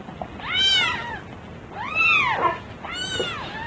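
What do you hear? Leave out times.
Kittens mewing.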